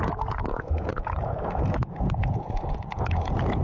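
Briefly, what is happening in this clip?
Muffled underwater sound from a camera held below the surface: a low rumble of moving water with scattered clicks and knocks.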